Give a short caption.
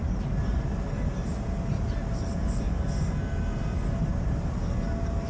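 City street traffic heard from a car's roof.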